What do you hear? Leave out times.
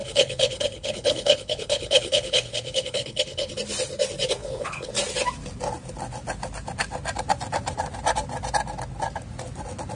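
Small knife blade scraping the fibrous husk off a coconut shell half in quick, repeated strokes, with a few short pauses.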